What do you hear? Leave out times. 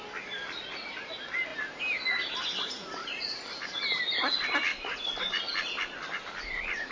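Mallards quacking now and then, with other birds chirping throughout.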